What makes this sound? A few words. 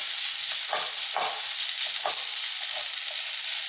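frying food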